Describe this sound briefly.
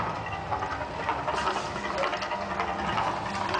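Gas fire jets of the Mirage volcano show burning with a steady rushing hiss over a deep rumble, swelling now and then as the flames flare.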